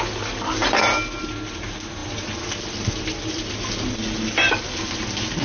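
Shrimp sizzling in a frying pan, a steady hiss, with a metal utensil clanking against the pan once loudly about a second in and again more lightly near the end.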